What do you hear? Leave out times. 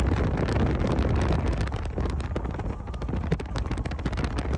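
Wind buffeting the microphone in gusts.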